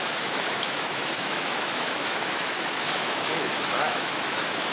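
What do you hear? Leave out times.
Small hail pellets falling steadily, a dense patter of sharp ticks over an even rain-like hiss as they hit the patio and its furniture.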